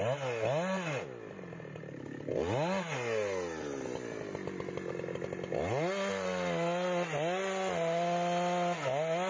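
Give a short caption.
Husqvarna 372 two-stroke chainsaw cutting through eucalyptus logs, running at high revs with its pitch rising and falling repeatedly as it is throttled and loaded in the wood.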